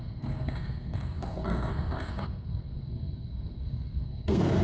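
Table tennis rally: the celluloid-type ball clicking off paddles and table about three times a second, stopping about halfway through. A louder sudden thud comes near the end.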